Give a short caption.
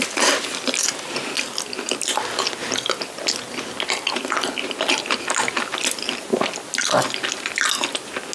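A person biting into and chewing a crisp, flaky pastry filled with whipped cream and sweet red bean paste: repeated crackly crunches of the crust among softer chewing.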